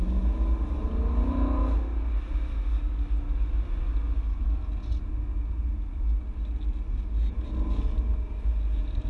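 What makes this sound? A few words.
car engine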